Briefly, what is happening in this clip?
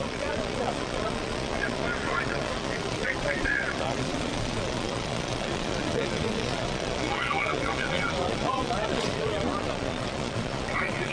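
Scattered distant voices calling out over a loud, steady background noise.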